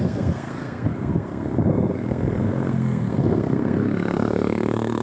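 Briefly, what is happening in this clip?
Motor vehicle engine passing close by.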